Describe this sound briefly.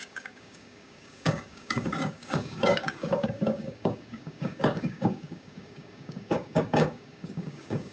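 Handling noise as a rubber HTD 5M timing belt is worked onto a 3D-printed wheel pulley and motor pulley: scattered small clicks, knocks and rubbing.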